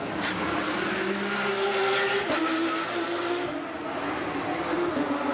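Porsche Carrera Cup race cars' flat-six engines running past at speed, loud and continuous, with the engine pitch stepping down twice.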